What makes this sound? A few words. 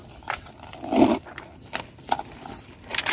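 metal chain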